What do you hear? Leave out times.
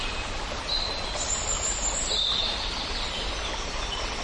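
Songbirds chirping and trilling in short, high calls that come in clusters, over a steady background rush of a distant waterfall.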